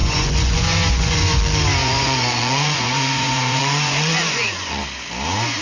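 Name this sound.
chainsaw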